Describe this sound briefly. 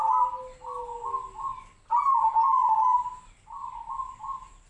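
Caged zebra dove (perkutut) cooing.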